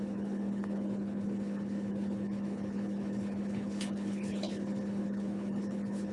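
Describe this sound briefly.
Steady electrical hum, a low even tone with fainter overtones, with a few faint light clicks scattered through it.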